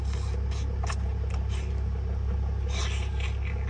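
Steady low engine rumble from a running motor, with wet biting, chewing and slurping of cooked octopus over it in short bursts, a cluster of them about three seconds in.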